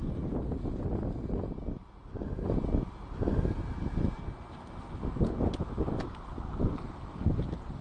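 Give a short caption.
Gusty wind rumbling on the microphone outdoors, mixed with city street traffic sound.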